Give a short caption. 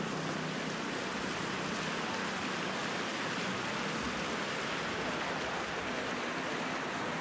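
City street ambience: a steady wash of traffic noise.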